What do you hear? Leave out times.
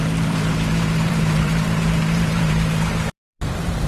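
Street traffic and engine noise: a steady low engine hum and rumble, broken by two short cuts.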